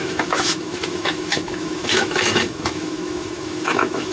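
Scattered clicks, taps and rustles of test leads being unhooked and a multimeter being lifted off a cardboard-covered bench, loudest about two seconds in and again near the end, over a steady low hum.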